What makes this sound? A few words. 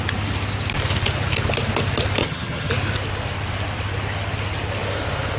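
wooden stick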